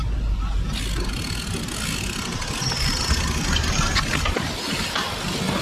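Bicycle riding on a road: steady tyre and wind noise with a low rumble, and a few sharp clicks scattered through it.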